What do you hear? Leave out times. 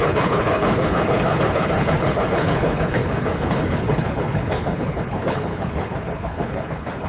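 Goods train of hopper and tank wagons rolling past behind a steam locomotive, the wheels making a rapid clatter of clicks over the rails. The noise fades steadily as the brake van passes and the train moves away.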